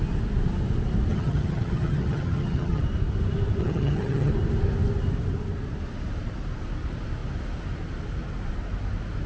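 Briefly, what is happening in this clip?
City road traffic: a steady low rumble of cars and other vehicles running past.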